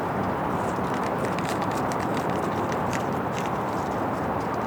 Soundscapes > Nature
Recorded on 29 December 2025 at the ruins of Pirita Convent, using a Schoeps MiniCMIT GR microphone with a Rycote Windshield Kit MiniCMIT. Recorder: Sound Devices MixPre-6 II, testing different NoiseAssist settings. Audible elements include leaf rustling and relatively strong wind. The weather was cold (−2 °C). For this specific recording, NoiseAssist is set to 0 dB. Salvestaja Sound Devices MixPre-6 II kus katsetasin erinevaid NoiseAssist seadistusi. Kuulda on lehtede klõbinat ja suhteliselt tugevat tuult. Ilm oli väga kõle, -2 kraadi C. Selle konkreetse salvestise juures on N.Asst seadistatud 0 dB.